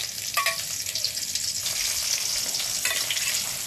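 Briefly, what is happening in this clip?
Hilsa belly pieces sizzling in mustard oil in a wok, with sharp clicks and scrapes of a metal spatula as the fried pieces are lifted out.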